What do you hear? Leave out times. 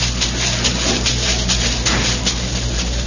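Disposable plastic gloves crinkling and panko breadcrumbs rustling as rice balls are rolled and patted in a metal tray of crumbs, in irregular small rustles and clicks.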